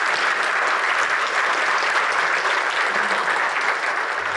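Audience of several dozen people applauding, a steady dense clapping.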